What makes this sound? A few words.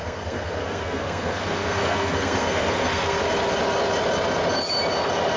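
diesel locomotive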